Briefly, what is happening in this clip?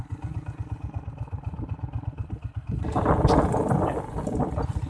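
Small motorcycle riding along a rough dirt track: a steady engine drone with frequent rattles and knocks as the bike goes over bumps.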